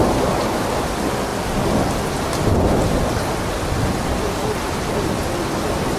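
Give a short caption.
Steady rain falling.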